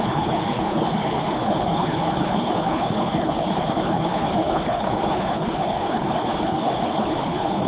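Two Bernzomatic TS4000 hand torches burning steadily into a small gas-fired melting kiln, a constant, even rush of flame while the kiln preheats.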